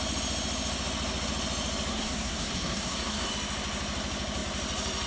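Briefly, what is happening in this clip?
Band sawmill running steadily with no cut under way, its drive giving a constant low hum.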